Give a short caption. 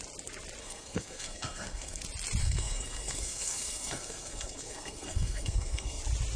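Burger patties sizzling on a cast-iron grill grate over an open fire.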